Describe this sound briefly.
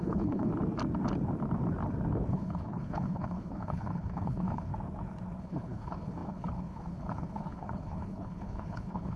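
Steady rumble of wind and rolling noise from a bicycle on the move, picked up by a camera riding along, with light scattered clicks and rattles from the bike.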